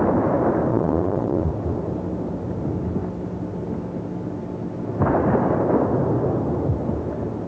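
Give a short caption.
Cannon firing a 21-gun salute.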